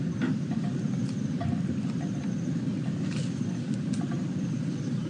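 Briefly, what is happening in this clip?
Sharp snaps and rustles of dry grass and twigs as a person moves through undergrowth, over a steady low rumble.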